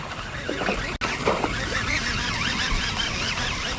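Birds calling and chirping in quick, rising-and-falling notes over a steady low outdoor background.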